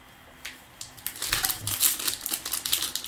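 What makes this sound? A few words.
foil wrapper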